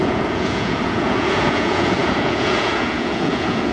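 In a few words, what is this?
jet airliner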